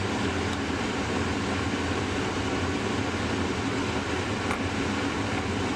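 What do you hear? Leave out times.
Steady loud fan-like air noise with a low hum, and a few faint metal clicks of a small screwdriver working at an opened hard drive's head-stack magnets.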